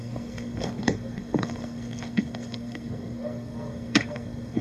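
A metal spoon folding greens into beaten egg in a bowl: a few scattered soft clicks and scrapes of the spoon against the bowl.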